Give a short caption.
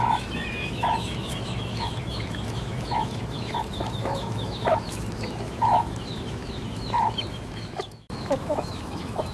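Chickens clucking.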